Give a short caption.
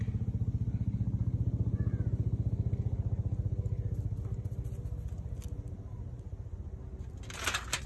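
A motor vehicle passing by.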